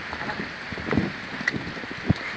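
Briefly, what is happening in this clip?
Steady hiss of heavy rain.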